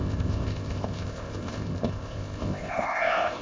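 Wind on the microphone and water lapping around a floating wooden raft on a lake. About two and a half seconds in comes a brief high cry that bends and falls in pitch.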